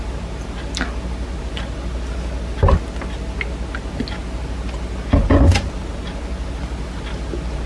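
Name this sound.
spoon and bowl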